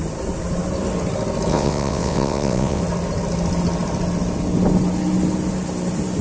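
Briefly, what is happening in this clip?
Off-road vehicle's engine running steadily as it drives along a rough dirt track, with a couple of knocks and rattles from the bumps.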